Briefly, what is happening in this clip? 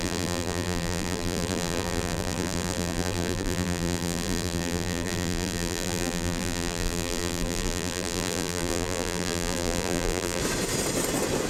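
Freight train cars (covered hoppers, open-top hoppers and tank cars) rolling past at speed: a steady, loud rumble of steel wheels on the rails with the clickety-clack of wheels over rail joints.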